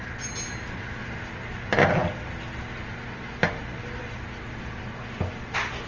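A large kitchen knife chopping raw chicken wings on a cutting board: a few separate knocks of the blade against the board, the loudest and longest about one and a half seconds in, with a short metallic ring about half a second in. A steady low hum runs underneath.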